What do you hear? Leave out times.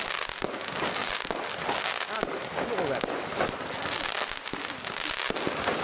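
A 36-shot 25 mm consumer firework battery firing shot after shot: repeated launch thumps and bursts, with dense crackling from gold and silver crackler stars, heard from about 80 m away.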